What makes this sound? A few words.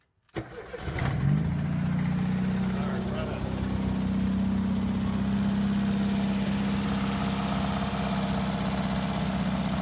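car engine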